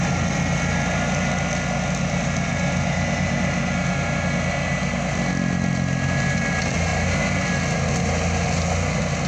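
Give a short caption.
Engine of a 24 hp 4x4 ride-on mower running steadily as the mower drives over rough grass.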